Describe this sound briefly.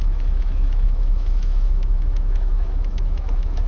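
A low, steady rumble with a few faint clicks.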